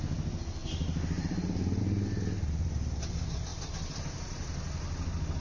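Street traffic: a motor vehicle engine running close by, swelling about one to two seconds in.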